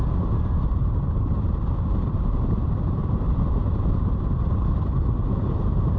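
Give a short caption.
Steady rush of wind over the camera microphone of a hang glider in flight, heaviest in the low end.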